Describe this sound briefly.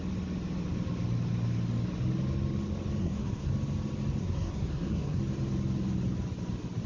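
Motorboat engine running under way, with wind on the microphone.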